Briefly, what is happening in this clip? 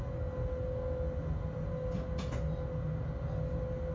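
Cab of a Bombardier Traxx class 186 electric locomotive running along the line.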